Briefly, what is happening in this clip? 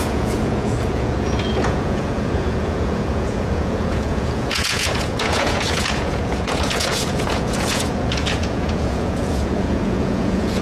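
Scattered sharp knocks and clatters over a steady low hum.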